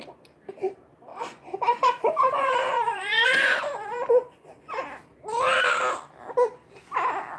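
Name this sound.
baby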